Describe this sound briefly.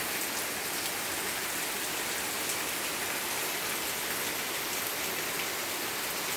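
Heavy rainy-season downpour: steady rain falling on wet pavement and leafy shrubs.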